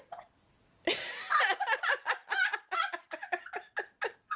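A woman laughing hard and helplessly: a few short gasps, a brief pause, then a long run of breathy laughing bursts at about four a second.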